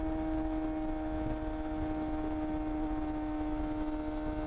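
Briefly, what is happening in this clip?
Kawasaki Ninja ZX25R's inline-four engine through an aftermarket Akrapovic exhaust, running high in the revs while riding.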